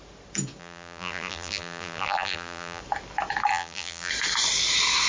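A few sharp clicks and clinks as a soda can and a glass mug are handled, then from about three and a half seconds in lemon-lime soda (Chilsung Cider) is poured from the can over ice into the glass, with a steady fizzing hiss.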